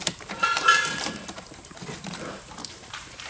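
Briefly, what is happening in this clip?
A braided wiring harness being pulled and worked through a truck's engine bay to free a snagged wire: irregular rustling, scraping and light knocks of the loom and its plastic connectors against the engine.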